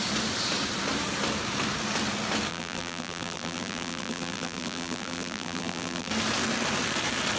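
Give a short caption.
Square-bottom paper bag making machine running.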